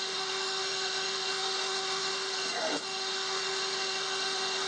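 Steady hum of a kitchen appliance's electric motor running.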